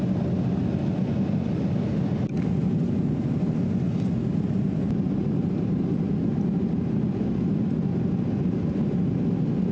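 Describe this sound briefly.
Steady low roar of a jet airliner's cabin noise in flight.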